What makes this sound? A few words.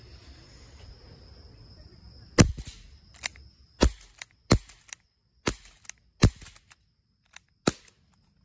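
air pistol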